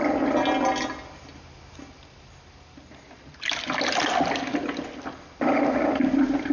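Used hydraulic oil from a BendPak GrandPrix GP-7 lift's reservoir being tipped out into a drain pan: a stream of oil pouring and splashing. It comes in three spells, with a quiet pause of about two and a half seconds after the first.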